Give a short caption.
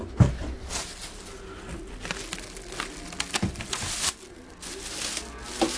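Packaging being handled.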